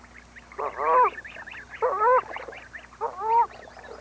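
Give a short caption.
Canada geese honking.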